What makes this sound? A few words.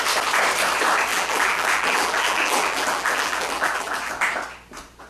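applause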